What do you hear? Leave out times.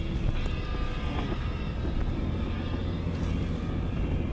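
A Ford F-150's 2.7-litre twin-turbo EcoBoost V6 and its tyres, heard from inside the cab, running steadily as the truck is driven along a mountain road.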